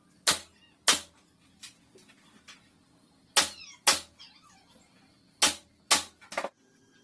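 Pneumatic nail gun firing six sharp shots in three pairs, the two shots of each pair about half a second apart, driving nails through wooden strips, with a few faint clicks in between.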